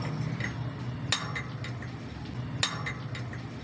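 Metal pipe pounded down over a bicycle fork's steerer tube to drive a headset part into place. Two ringing metal-on-metal strikes about a second and a half apart, with lighter clinks between them.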